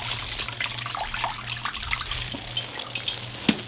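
Water trickling and dripping back into a stainless steel bowl as a soaked cotton hoodie is squeezed out by gloved hands, with irregular small splashes. There is one sharp tap near the end.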